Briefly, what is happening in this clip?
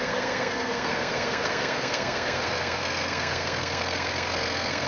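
Minneapolis-Moline GB tractor's six-cylinder engine running slowly.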